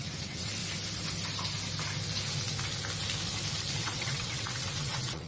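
Hot oil in a kadai sizzling and crackling hard as garlic paste and turmeric fry in it. The sizzle drops away sharply near the end.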